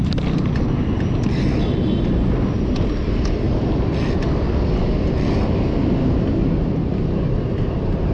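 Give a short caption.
Steady rush of wind over the camera microphone on a moving mountain bike, with a few faint ticks.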